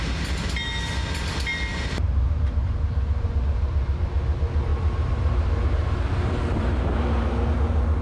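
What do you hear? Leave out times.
Amtrak Superliner sleeping cars rolling directly over the track.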